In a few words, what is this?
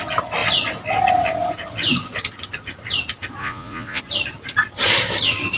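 bird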